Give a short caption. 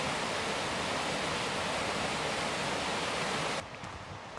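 Mountain creek rushing over rocks in cascades: a steady rush of water.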